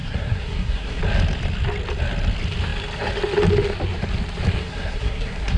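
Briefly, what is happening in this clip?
Bicycle ridden over a rough snowmobile trail: a steady rumble of tyres and rattling frame, with wind buffeting the microphone.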